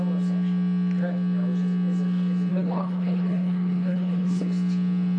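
Loud, steady electrical mains hum: one low droning tone with fainter overtones, unbroken throughout, with faint talk underneath.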